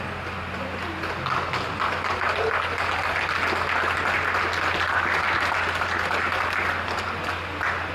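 Audience applause: scattered clapping starts about a second in, swells into steady clapping, then thins out to a few last claps near the end.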